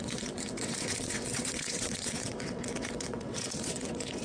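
Rustling and crinkling of a sticker pack's packaging being handled and turned over in the hands, with irregular soft crackles, busiest in the middle of the stretch.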